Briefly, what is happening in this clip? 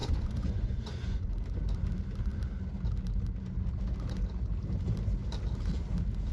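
Compact camper van driving down a rough dirt and gravel track: a steady low rumble of engine and tyres, with many small clicks and ticks from stones and loose surface under the wheels.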